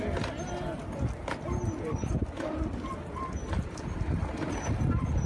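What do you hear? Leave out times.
Irregular knocks and clatter of a toddler's tricycle rolling over a concrete sidewalk, mixed with footsteps and voices.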